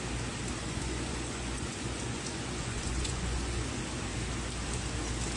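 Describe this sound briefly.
Steady rain falling on a city street, an even hiss with a low rumble underneath.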